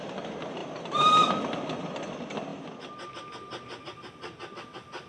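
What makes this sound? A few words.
steam locomotive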